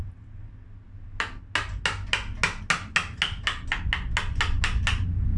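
Rapid, even hammer strikes on a carving tool, about four a second, starting about one and a half seconds in, as it cuts broken, rotten wood out of an elm trunk to hollow it.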